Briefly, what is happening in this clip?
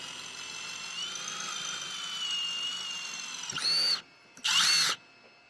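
Cordless Milwaukee drill boring holes through a kayak's plastic hull.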